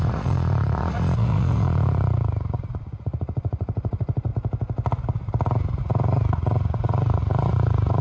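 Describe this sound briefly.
Yamaha R15 V3's single-cylinder engine through its modified stock exhaust.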